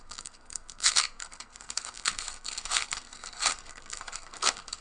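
A 2012-13 Panini Preferred basketball card pack being torn open by hand. The wrapper crinkles and crackles throughout, with a few louder rips spread through.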